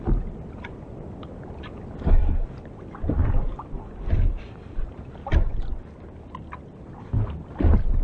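Irregular low thumps and knocks on a small inflatable boat, about nine of them with quiet gaps between, some in quick pairs near the end, along with the handling of a caught pollock.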